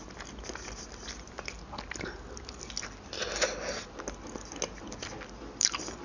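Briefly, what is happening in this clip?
Close-miked eating: biting into and chewing khinkali dumplings and broccoli, with many sharp mouth clicks and snaps.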